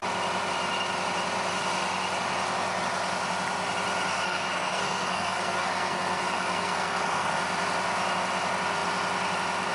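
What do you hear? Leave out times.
Slurry gushing steadily from a dredge discharge pipe.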